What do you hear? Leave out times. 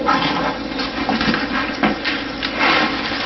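Gloved hands rubbing dry spice rub into a raw brisket on a metal sheet pan and lifting and turning the meat: irregular rustling and patting with a few soft knocks.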